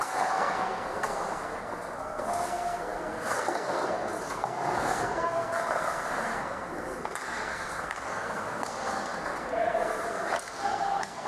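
Ice hockey play: skates scraping the ice and sticks and puck knocking, with players' voices calling out over a steady din.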